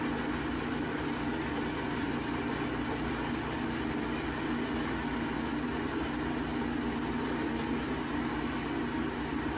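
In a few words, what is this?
food processor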